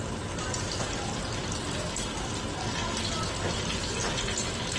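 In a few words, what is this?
frying pan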